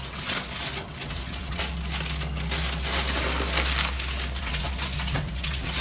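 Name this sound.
aluminium foil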